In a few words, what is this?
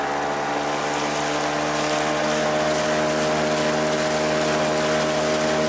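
outboard motor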